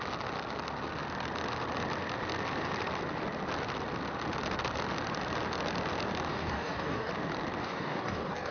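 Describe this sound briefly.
Motorcycle on the move, heard through a handlebar-mounted action camera: steady wind rush over the microphone with the engine running underneath.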